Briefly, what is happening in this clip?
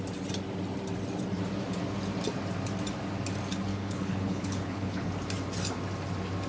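Onions scraped off a stone chopping board into a pressure cooker of mutton.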